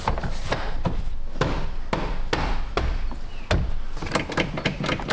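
Hands slapping and pressing a plastic SUV door trim panel to snap its retaining clips into the door: a series of about a dozen irregular thumps and knocks.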